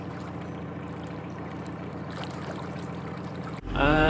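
Narrowboat engine running steadily at cruising speed, a constant low hum, with faint water noise along the hull. Just before the end the sound cuts abruptly to something much louder.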